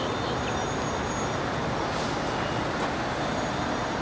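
Steady rushing background noise with no single event standing out.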